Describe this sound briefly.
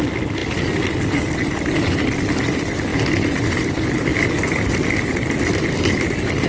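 Steady rumble of a wheeled suitcase being pulled over asphalt, its wheels running continuously without a break.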